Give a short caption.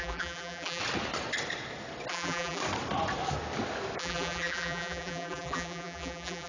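Badminton rackets striking a shuttlecock in a fast doubles rally: a string of sharp, irregularly spaced hits, with short shoe squeaks on the court floor between them.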